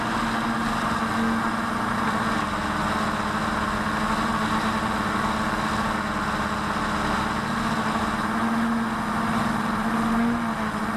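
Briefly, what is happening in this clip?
Blade 350 QX quadcopter's motors and propellers, heard from its onboard camera, humming steadily with the pitch wavering slightly as the throttle shifts. Wind rushes over the microphone underneath.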